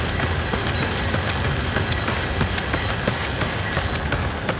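A runner's shoes striking asphalt in a quick, even rhythm of about three steps a second during a fast interval, over a steady low rumble.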